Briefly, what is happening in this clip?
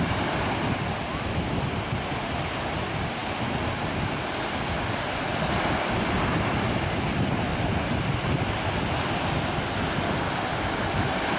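Sea surf breaking and washing up on the shore in gentle swells, with wind rumbling on the microphone.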